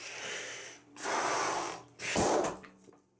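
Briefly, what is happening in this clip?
A large balloon being blown up by mouth, three long breaths into it.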